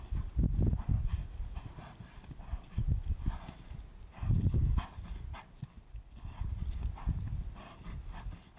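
Hoofbeats of a grey Quarter Horse stallion loping and turning back on loose arena dirt: an uneven run of soft strikes with heavier low thuds, loudest near the start and about four and a half seconds in.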